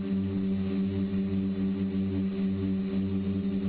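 RC quadcopter's electric motors and propellers buzzing steadily in flight, heard up close from the camera on its frame: a low steady hum with a thin high whine above it.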